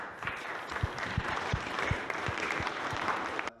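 A room full of people applauding, many hands clapping at once, cutting off suddenly near the end.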